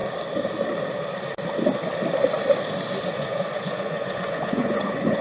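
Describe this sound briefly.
Underwater sound picked up by a diving camera.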